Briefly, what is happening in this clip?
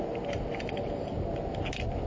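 Steady low rumble of wind on the microphone, broken by a few sharp clicks and clinks from metal harness and trolley gear.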